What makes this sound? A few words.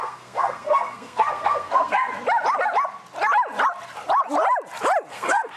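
dog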